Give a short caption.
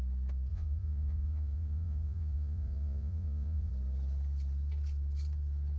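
Jeep 4x4 driven slowly over a dirt trail, heard from inside the cab: a steady low engine hum with scattered clicks and rattles over the bumps.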